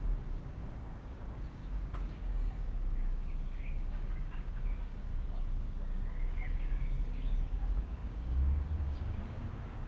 Klagenfurt am Wörthersee, Österreich - Backyard, Garden Sounds
saturday morning, cars, gardening noises, urban suburb, family home